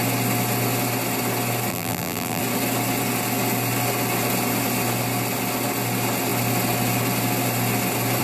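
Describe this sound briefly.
Metal lathe running steadily with a constant motor hum and whine, its chuck turning an AR-15 buffer while a parting tool cuts off the buffer's flared end.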